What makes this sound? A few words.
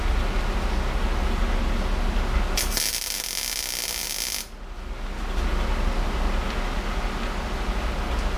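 welder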